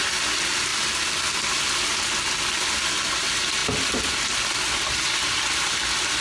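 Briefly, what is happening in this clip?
Broccoli stir-frying in a frying pan, a steady sizzle as it is turned with chopsticks.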